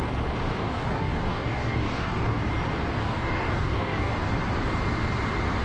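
Steady outdoor rumble of wind buffeting the microphone over distant city traffic far below, with a faint steady high tone running under it.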